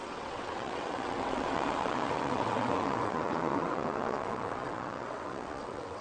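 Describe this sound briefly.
A road vehicle driving past.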